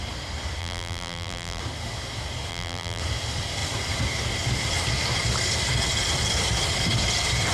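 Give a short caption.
Southern Railway S15 class steam locomotive No. 847 approaching and passing with its train. It grows louder, with clickety-clack from wheels over the rail joints and a hiss of steam.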